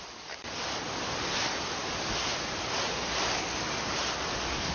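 Wind blowing on the microphone over sea water lapping at the quay: a steady rushing noise that grows louder about a second in.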